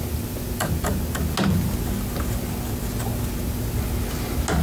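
A few sparse, sharp light clicks from a hand driver working the scope ring cap screws; the loudest comes about one and a half seconds in.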